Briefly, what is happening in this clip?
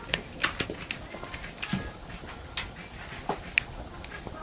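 Scattered, irregular light clicks and taps from month-old Neva Masquerade kittens playing: paws and claws on a rug and a wicker basket, and a small toy ball being batted.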